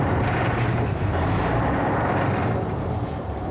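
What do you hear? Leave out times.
A sightseeing boat's engine running with a steady low hum, heard from on board over water and hull noise.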